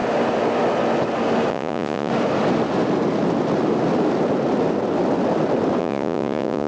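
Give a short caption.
Motorboat engine running steadily at towing speed, heard under heavy wind buffeting on the microphone and the rushing of water and spray.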